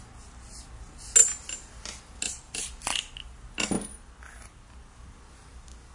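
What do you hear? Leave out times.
Sofirn SD05 diving flashlight being taken apart by hand: the tail cap is unscrewed and the battery pulled out of the metal tube, giving a series of sharp metallic clicks and clinks.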